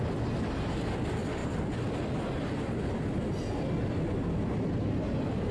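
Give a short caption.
Double-stack intermodal freight train rolling past close by: a steady rumble and clatter of steel wheels on rail.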